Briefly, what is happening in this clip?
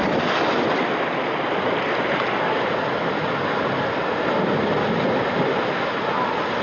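Rushing water and a rider sliding down a Polin fibreglass body slide, with wind buffeting the microphone, the noise surging and dipping through the turns.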